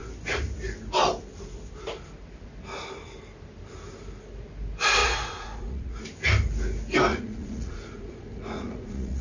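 A man's audible breaths and sniffs: several short ones, loudest just over half a second in, and a longer exhale about four and a half seconds in.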